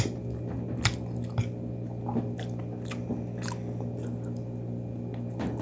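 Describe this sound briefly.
A person chewing a mouthful of rice mixed with yogurt and cucumber: wet mouth sounds with sharp clicks and smacks at irregular intervals, over a steady low hum.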